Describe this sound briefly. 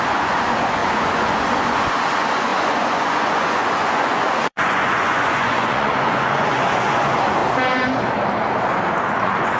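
Steady roar of passing freeway traffic.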